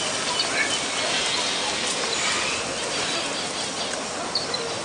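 Outdoor garden ambience: a steady hiss with scattered faint bird chirps and a few faint ticks.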